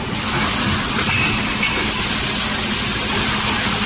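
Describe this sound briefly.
Chain-type automatic bottle screen printing machine running: a steady hiss over a low hum, with a few sharp mechanical clacks.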